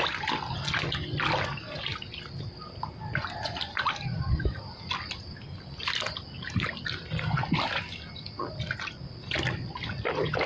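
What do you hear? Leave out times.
Many frogs crowded in a shallow pond, moving and splashing in the water: scattered small splashes and drips.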